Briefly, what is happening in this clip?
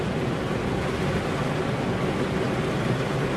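Steady rain falling: an even rushing hiss, with no single drops standing out.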